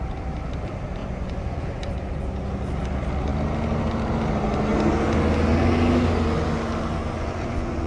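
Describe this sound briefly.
Diesel engines of construction machinery running: a Volvo EW130 wheeled excavator and a sand-laden hauling vehicle.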